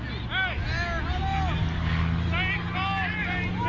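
Several voices shouting and calling across a football field at once, over a steady low hum.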